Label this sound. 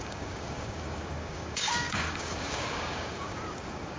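air rifle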